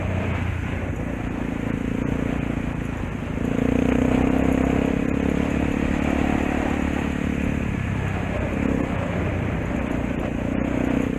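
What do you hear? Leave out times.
Single-cylinder Honda dirt bike engine running under way, revving up and down with the throttle.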